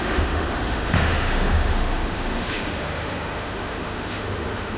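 Citroën C4 Aircross 1.6 HDi diesel engine running at low revs as the car rolls slowly in. Two sharp knocks sound early on, about a second and a half apart.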